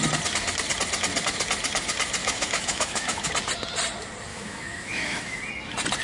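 Cotswold Heritage Perseus model steam engine running on steam: a rapid, even ticking beat of about ten strokes a second that stops about four seconds in. Near the end the flywheel is spun by hand and the beat starts up again briefly, with the boiler all but out of steam.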